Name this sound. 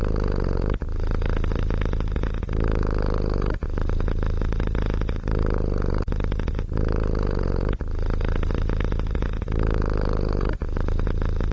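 cat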